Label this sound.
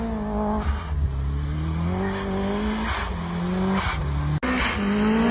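car engine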